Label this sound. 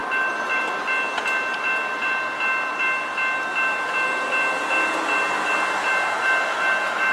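crossing bell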